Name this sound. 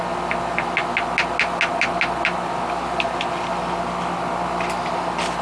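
clicks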